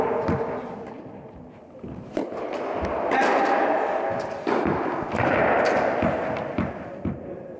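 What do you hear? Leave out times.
Tennis ball being struck by rackets and bouncing on the court during play, heard as a string of short sharp knocks, with people talking throughout.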